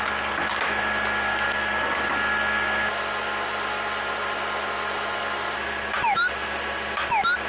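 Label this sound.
CNC mill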